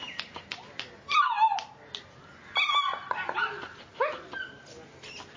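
Corgi puppies yapping and whining in short high calls, the loudest a falling yelp about one and a half seconds in and another burst of yaps about two and a half seconds in, with light clicks and rattles from paws on the wire pen.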